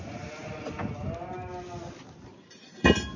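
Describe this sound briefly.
Sheep bleating.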